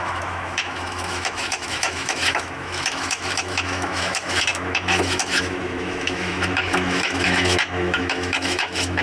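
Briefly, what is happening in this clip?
Stiff bristle brush scrubbed back and forth over dirty steel suspension parts, rapid repeated scratching strokes as the mounting area is cleaned of dirt.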